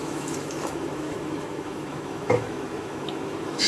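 A utensil knocks once against an aluminium pressure cooker about two and a half seconds in, and scrapes briefly near the end, over a steady low kitchen hum.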